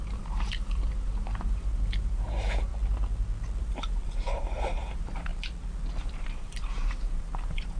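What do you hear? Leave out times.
Close-up chewing and mouth smacks of someone eating instant cup noodles with rice from a plastic spoon, many short sharp clicks throughout. A steady low hum runs underneath.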